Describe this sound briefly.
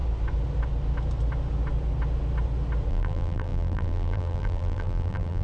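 Steady low engine and road drone inside a semi-truck cab at highway speed.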